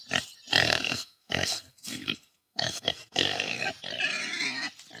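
Wild boar grunting: a run of short grunts, then one longer call of about two seconds near the end.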